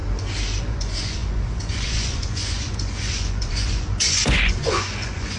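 A steady hiss with faint light rattling, then one loud sudden thump about four and a half seconds in.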